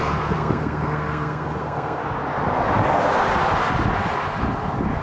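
Highway traffic passing close by. A vehicle's engine hum fades in the first moments, then tyre and road noise swells and fades around the middle.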